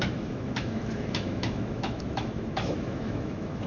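Dry-erase marker tapping and scratching on a whiteboard, a string of short, irregularly spaced clicks and strokes as numbers are written out.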